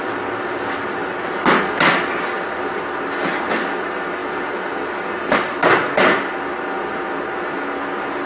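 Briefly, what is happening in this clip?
Padded sparring sticks striking each other in sharp, sudden hits.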